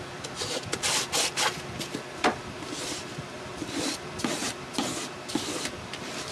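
Sanding block rubbing over a painted chipboard box lid in a few scratchy strokes, sanding back antiquing cream, with several sharp knocks; the loudest knock comes about two and a half seconds in.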